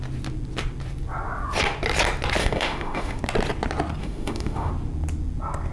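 Tarot cards being handled and set down on a stone countertop: light taps and card rustles, with a quick run of sharp clicks and slaps about one and a half seconds in.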